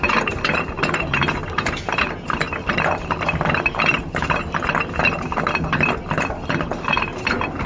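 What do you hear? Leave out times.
Vintage machinery running at a steady pace: a dense, even clatter of metal clicks over a low steady hum.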